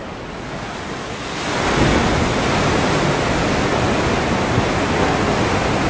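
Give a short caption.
Ocean surf.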